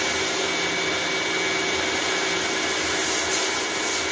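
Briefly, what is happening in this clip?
Pressure washer running: a steady motor whine over the hiss of the high-pressure water jet cleaning styrofoam hydroponic panels.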